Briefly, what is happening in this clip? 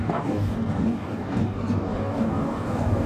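Diesel locomotive working a train past, a steady engine note under wheels clicking over the rail joints.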